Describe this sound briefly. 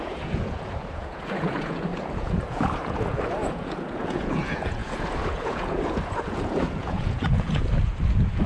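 Fast river water rushing and splashing around an inflatable paddleboard running a rapid, with wind buffeting the camera microphone.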